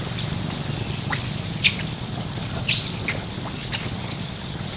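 Wind rumbling on the microphone, with a few short, high animal chirps and squeaks from about one and a half seconds in to about four seconds in.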